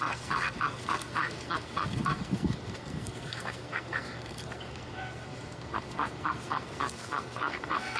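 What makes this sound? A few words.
duck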